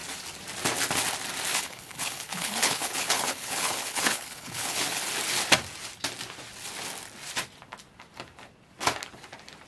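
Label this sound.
fabric rustling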